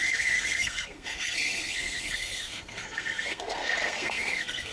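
A fish strikes a topwater lure, splashing on the water surface about four seconds in, over a rasping sound that stops and starts every second or so.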